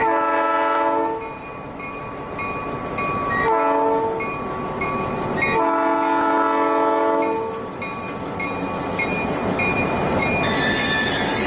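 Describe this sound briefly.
A diesel freight locomotive approaches with its engine running and sounds its multi-note air horn in a long, long, short, long pattern, the standard grade-crossing signal.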